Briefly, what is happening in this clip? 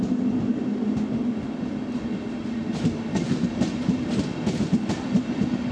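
Regional push-pull train of Silberling (n-Wagen) coaches, pushed by a DB class 112 electric locomotive, passing close by: the wheels clatter sharply and irregularly over rail joints and points, over a steady low hum.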